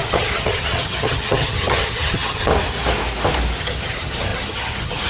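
A board eraser rubbing back and forth over a whiteboard, wiping it clean, with a short tap a little over one and a half seconds in.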